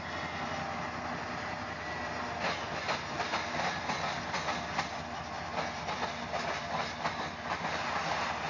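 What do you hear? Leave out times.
Diesel freight train passing: a BNSF locomotive's engine running steadily.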